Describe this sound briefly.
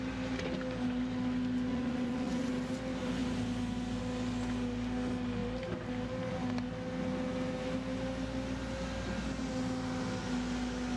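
Excavator's diesel engine and hydraulics running steadily under load, heard from inside the cab as a steady hum that dips briefly a few times while the bucket digs.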